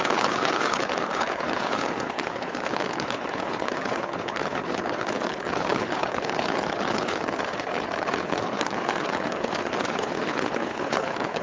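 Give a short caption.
Go-kart engine running hard on track as heard from on board.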